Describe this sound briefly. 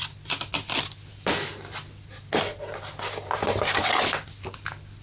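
Paper and card being handled.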